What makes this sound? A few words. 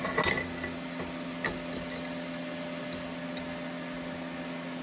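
welding arc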